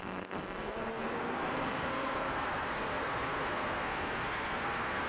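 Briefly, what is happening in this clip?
Onboard sound of a radio-controlled Cessna 188 model in flight: its motor running under heavy wind rush on the mounted camera's microphone.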